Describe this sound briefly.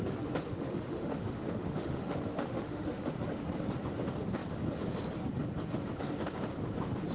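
Steam-hauled passenger train running along the track, heard from a carriage window: a steady rumble with the wheels clicking over the rail joints.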